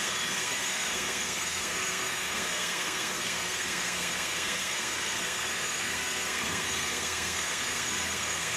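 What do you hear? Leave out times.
Vacuum motor running steadily, with a high whine over rushing air.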